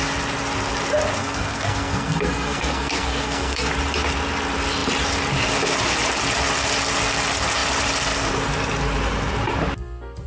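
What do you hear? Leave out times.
Chicken thigh pieces sizzling steadily as they fry in a reducing honey, oyster-sauce and sesame-oil glaze in a nonstick pan.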